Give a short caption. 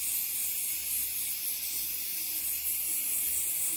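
Smith oxy-LPG jeweller's torch with a size 7 tip, its flame hissing steadily at high regulator pressure as it melts scrap silver in a crucible.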